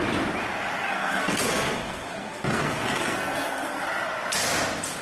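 Stunt scooter wheels rolling on concrete, with several hard clattering impacts, roughly one every second or so, as the scooter lands and strikes the ramps and ground.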